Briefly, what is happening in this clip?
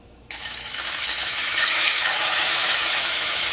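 Diced raw chicken breast sizzling as it goes into hot oil in a stainless steel pan.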